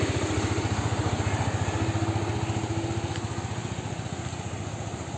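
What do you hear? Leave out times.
Yamaha R15 V4's 155 cc single-cylinder engine running at low speed as the motorcycle rides off.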